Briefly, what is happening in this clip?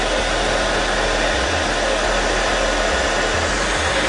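Hair dryer on its low setting, running steadily as it blows across wet poured acrylic paint to push it around and bring up cells. The rush of air shifts slightly as the dryer is moved over the canvas.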